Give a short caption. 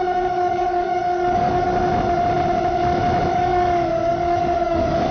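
Brushless motors and propellers of a ZMR 150 mini quadcopter (DYS 1806 3100Kv motors) whining steadily in flight, heard from the onboard camera.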